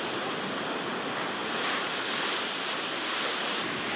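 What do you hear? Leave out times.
Ocean surf breaking on the shore: a steady rush of waves.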